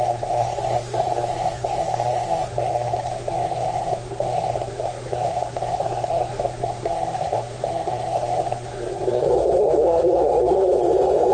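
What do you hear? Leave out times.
Morse code received on an Icom IC-7300 tuned to 40 metres: a single tone keyed at about 20 words per minute over band hiss narrowed by a 500 Hz filter.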